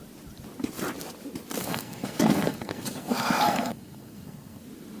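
Crunching footsteps on wet, thawing snow over lake ice, with rustling of winter clothing and handled gear, and one sharp knock about two and a half seconds in, the loudest sound.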